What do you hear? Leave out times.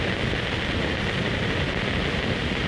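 Steady hiss with a few faint scattered clicks: the surface noise of an old film transfer with no recorded sound.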